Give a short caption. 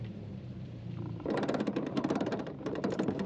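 Motorboat's outboard engine running under way, with wind and water noise.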